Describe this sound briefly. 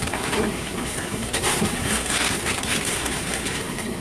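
A few faint rustles and light taps from a plastic zip bag being handled, over a low steady room hum.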